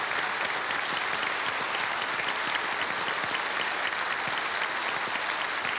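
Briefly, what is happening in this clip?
Large audience applauding steadily and at length, a dense unbroken clapping.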